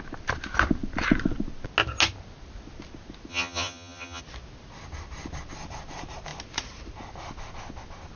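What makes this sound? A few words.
pencil sharpener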